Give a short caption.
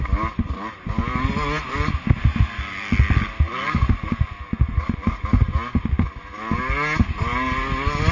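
Dirt bike engine heard from on board, revving up and down again and again as the rider works around the motocross track. Heavy wind buffeting on the microphone runs under it.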